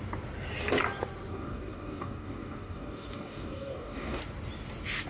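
A single sharp knock about a second in, followed by a few faint clicks, over steady background noise.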